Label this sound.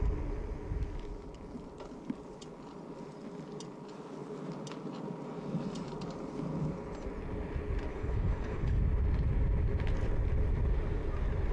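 wind noise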